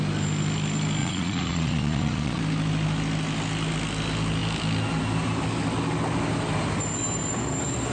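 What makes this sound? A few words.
truck engine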